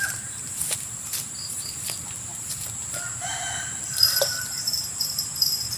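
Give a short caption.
A rooster crowing.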